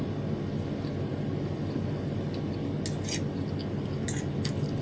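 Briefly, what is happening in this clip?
Metal fork clinking and scraping against a plate as noodles are twirled, in scattered short clicks, with chewing between.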